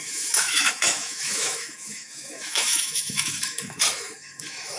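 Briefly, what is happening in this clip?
Stainless-steel mixer-grinder jar knocked and tapped against a bowl to shake out ground biscuit powder: irregular metallic clinks and knocks.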